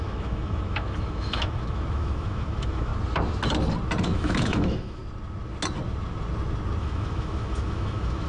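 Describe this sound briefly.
Tow truck's engine idling steadily.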